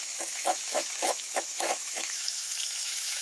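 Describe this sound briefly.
Chicken pieces frying in hot oil in a pot.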